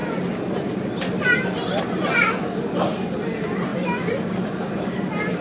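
Children's voices chattering and calling out in high-pitched shouts, the loudest about one and a half seconds in, over the steady low drone of the ferry's engine.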